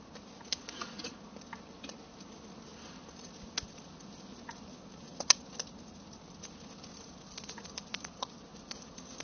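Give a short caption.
Wood campfire crackling.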